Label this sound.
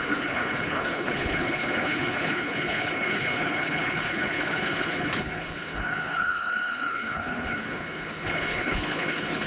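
metal lathe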